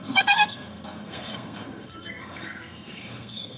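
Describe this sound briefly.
White-breasted woodswallow (kekep babi) nestlings begging.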